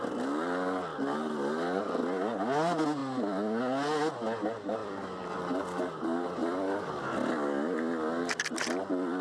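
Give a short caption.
Enduro dirt bike engine revving up and easing off again and again as the rider works the throttle over a rocky trail, with a few sharp knocks.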